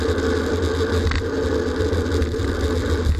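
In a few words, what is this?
bicycle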